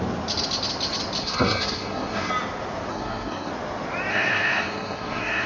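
Birds calling outdoors: a rapid high chatter early on, short pitched notes, then two long curved calls about a second apart near the end. There is a single thump a little under one and a half seconds in.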